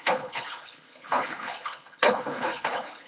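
Mead sloshing and swirling in a plastic fermenting barrel as it is stirred with a long spoon, a swish roughly every second with each stroke, mixing in sulphur and kieselsol fining agent to clear it.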